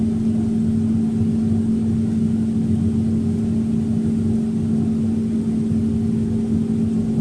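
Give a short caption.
Steady low electrical or mechanical hum holding two even tones.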